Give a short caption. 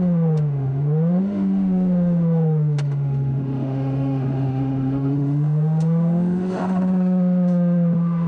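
Lotus Elise's engine heard from inside the car during hard track driving. Its note rises as it accelerates and falls as it lifts off or changes gear, several times over, with wind and road noise underneath.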